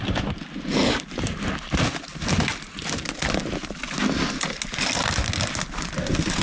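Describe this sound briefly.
Irregular rustling, crinkling and crunching as a person moves about in snow and brushy branches, with scattered sharp clicks and snaps.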